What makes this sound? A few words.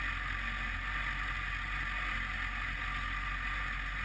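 motorcycle engine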